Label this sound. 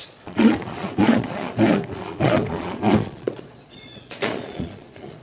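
handsaw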